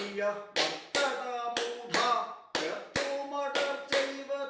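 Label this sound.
singing with claps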